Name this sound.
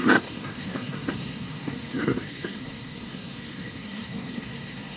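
cooking pot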